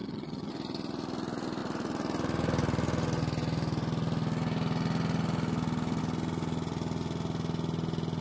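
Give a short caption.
Gas push mower engine running steadily while the mower is towed over grass.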